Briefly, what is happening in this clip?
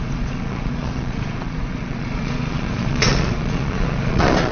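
Four sharp metal knocks.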